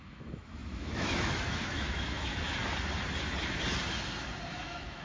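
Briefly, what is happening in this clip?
TGV high-speed train passing at speed on a high-speed line.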